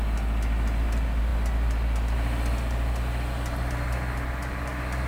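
Vehicle engine running steadily with tyre noise on a wet road, heard from inside the cabin while driving.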